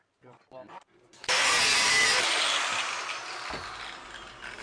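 Angle grinder cutting through steel rebar in a short loud burst about one and a half seconds in, then released and spinning down with a slowly falling whine.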